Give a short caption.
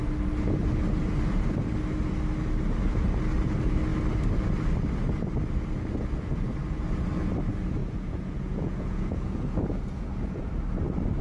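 A car driving, heard from inside the cabin: a steady low rumble of engine and road noise.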